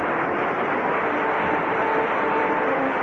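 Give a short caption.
Opera house audience making a steady, dense wash of applause and voices, with a few brief pitched calls rising out of it.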